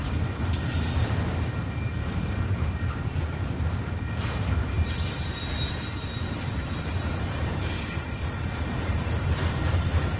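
A train rolling past with a steady low rumble from the wheels on the rails, and thin high-pitched wheel squeal held underneath. A higher squeal tone comes in briefly around the middle.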